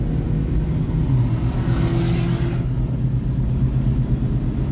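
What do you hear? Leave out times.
Car engine and road noise heard from inside the cabin while driving on a race track, the engine held at fairly steady revs with small rises and falls.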